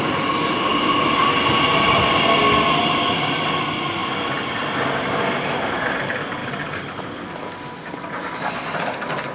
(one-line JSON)
{"title": "Weimar, Weimar, Germany - Weimar train station ambience with skater", "date": "2020-07-22 16:45:00", "description": "smooth sound of train approaching, emerging and evolving skate textures, voice and spatial transition.\nRecording gear: Zoom F4 Field Recorder, LOM MikroUsi Pro.", "latitude": "50.99", "longitude": "11.33", "altitude": "239", "timezone": "Europe/Berlin"}